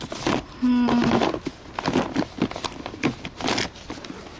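Plastic makeup palettes and compacts being handled, with irregular clicks and knocks as they are moved and tapped against one another. A short voiced sound comes about a second in.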